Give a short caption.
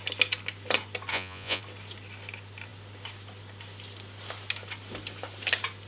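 Irregular small clicks and taps of a liquid CPU cooler's pump block and its mounting hardware being handled and fitted into place inside a PC case, over a steady low hum.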